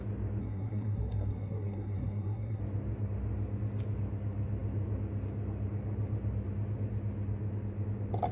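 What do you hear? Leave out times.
A steady low machine hum throughout, with a few light clicks and crinkles of a plastic ice candy wrapper being handled and tied.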